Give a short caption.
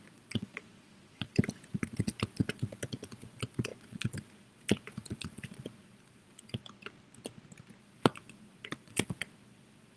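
Typing on a computer keyboard: faint key clicks in quick runs separated by short pauses.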